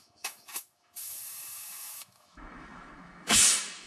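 Compressed air on a tyre changer while a tyre is inflated on its steel wheel. A few small clicks, then a steady hiss for about a second, then a rougher rush of air and, near the end, one loud sudden blast that dies away over about half a second.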